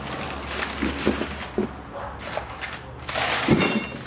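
Hands rummaging in a cardboard box: cardboard and paper rustling with a few light knocks, then a louder crinkling of brown packing paper being pulled out near the end.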